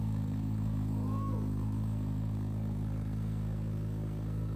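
Sport-bike inline-four engine idling steadily through a titanium exhaust.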